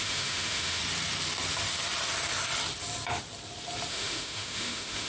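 Ragi noodles and vegetables being stir-fried in a nonstick frying pan, stirred and tossed with a spatula, with a faint sizzle. The sizzle drops away about two and a half seconds in, just before a single sharp knock.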